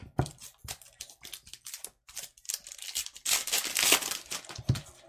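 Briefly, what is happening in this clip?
Clear cellophane wrapper of a Panini Prizm basketball cello pack crinkling and tearing as it is pulled off the stack of cards. The crackling comes in two louder spells, with a few light knocks between them.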